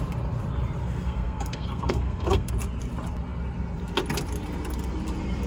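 Keys jangling on a key ring, with short metallic clicks as the ignition key is put into the dashboard ignition switch, over a low steady rumble.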